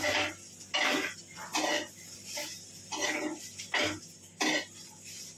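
Spatula scraping and knocking against a kadai while fried rice is stirred: about seven short strokes in an even rhythm, roughly one every 0.7 seconds.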